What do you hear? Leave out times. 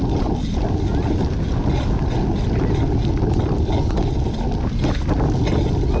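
Steady wind rumble on the microphone of a camera riding on a moving bicycle, with the tyres running over a wet dirt road and frequent short clicks and rattles from the bike.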